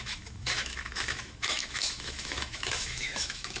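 Black cardboard box insert being handled and fitted back into its box: irregular light clicks and taps of cardboard.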